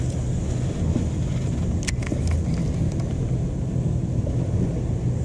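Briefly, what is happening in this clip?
Old Town Autopilot 120 kayak's trolling motor humming steadily as spot lock holds the kayak in place. A few sharp clicks sound over it.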